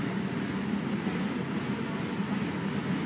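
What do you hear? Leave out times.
A transit bus cruising at highway speed, heard from inside the passenger cabin: a steady low engine drone with road and tyre noise.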